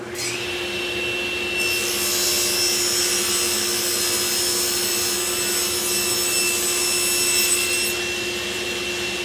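SawStop table saw spinning up with a short rising whine, then its blade ripping a taper through a board screwed to a carrier board, a loud hiss of cutting for about six seconds over the motor's steady hum. The saw then runs free with no wood in the blade.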